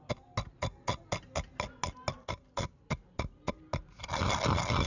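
Wooden pestle pounding whole fenugreek seeds in a stone mortar: regular thuds about four a second, crushing the seeds coarse. About four seconds in the pounding stops and a steady rushing noise takes over.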